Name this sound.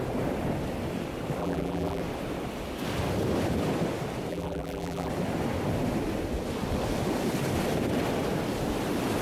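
ocean waves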